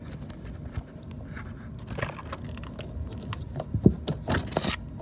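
14-gauge electrical wire being fished through a tight chase behind an RV furnace: irregular scraping, crinkling and rustling with a few sharp clicks. The loudest rustle comes about four and a half seconds in.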